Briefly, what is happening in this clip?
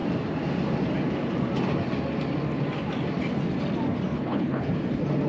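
Gerstlauer Euro-Fighter coaster train being hauled up its vertical chain lift hill.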